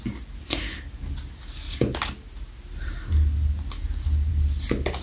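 Tarot cards being handled: a few faint ticks and rustles as cards are drawn from the deck and laid on the table, over a low hum that swells for about a second and a half past the middle.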